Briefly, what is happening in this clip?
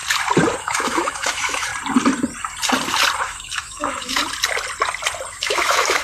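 Hands splashing and sloshing in shallow muddy water while groping through the mud for fish, in irregular bursts.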